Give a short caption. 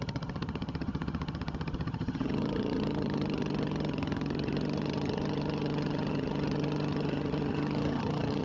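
ATV engine running while riding.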